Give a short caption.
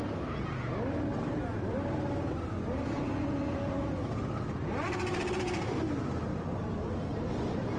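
Motorcycle engine running at road speed, with wind rushing over the microphone.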